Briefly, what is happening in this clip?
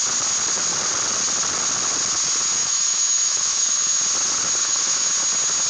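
Handheld angle grinder running at speed with a steady high-pitched whine, its disc grinding against a metal ring held to it. The grinding noise swells and eases as the ring is pressed on and turned.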